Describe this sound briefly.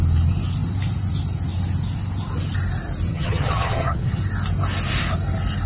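Steady, high, pulsing insect chorus.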